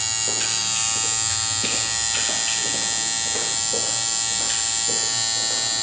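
Hand-built two-coil tattoo machine running in the hand: a steady electric buzz as the coils drive the armature bar and needle up and down.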